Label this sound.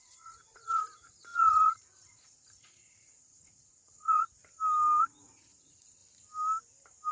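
parakeet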